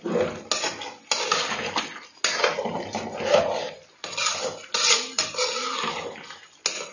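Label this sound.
spoon scraping pot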